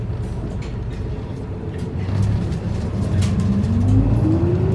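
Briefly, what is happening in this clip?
Isuzu Erga city bus heard from the passenger cabin as it pulls away: its four-cylinder turbo diesel runs steadily.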